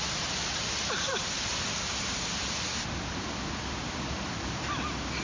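Waterfall rushing steadily into a rock pool, with two short human exclamations, about half a second in and near the end.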